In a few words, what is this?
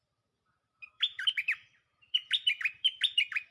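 bulbul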